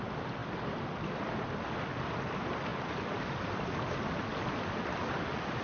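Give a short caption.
Small mountain stream running fast, a steady rush of water.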